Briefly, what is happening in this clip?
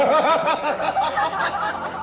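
Telephone keypad tones.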